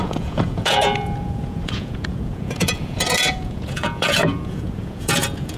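Metal camp cookware clanking: a pot lifted off and set down and the metal windscreen and pot stand of a Trangia-type alcohol stove handled. There are about six knocks, several with a short metallic ring.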